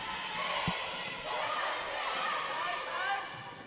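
Volleyball serve: a single smack of a hand on the ball about a second in, over steady crowd chatter.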